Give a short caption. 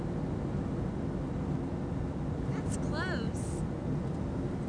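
Steady cabin noise of an airliner in flight on its descent: a loud, even low drone of engines and rushing air, with faint brief voices now and then.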